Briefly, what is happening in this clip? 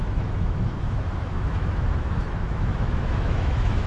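A car driving along a road: a steady low rumble of engine, tyre and wind noise, with wind buffeting the microphone.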